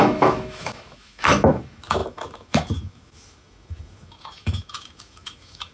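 Dishes and cookware being handled: a string of light knocks and clicks, the loudest about a second in.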